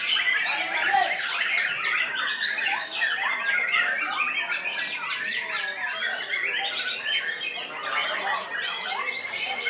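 White-rumped shamas (murai batu) in contest cages singing at once: a dense, loud mix of overlapping whistles, chirps and chatter, with a fast trill near the end.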